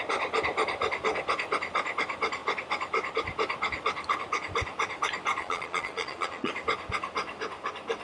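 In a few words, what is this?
dog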